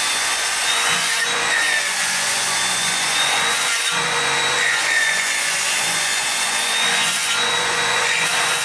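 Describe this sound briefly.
Circular saw running and cutting through a laminated timber (LVL) beam, a steady loud whine with the rasp of the blade in the wood.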